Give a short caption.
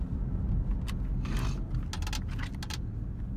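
Steady low rumble of a moving car heard from inside the cabin, with scattered clicks and light jingling rattles.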